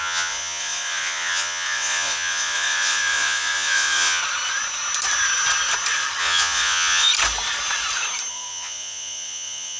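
Electric hydraulic pump of a 1:14 scale RC hydraulic excavator whining steadily as the boom and bucket are raised. Its pitch wavers under load, with two sharp clicks about five and seven seconds in. The whine cuts off just after eight seconds in.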